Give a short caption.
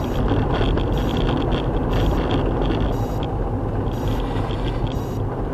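Vehicle driving on a dirt road, heard from on board: a steady engine drone with tyre and road rumble.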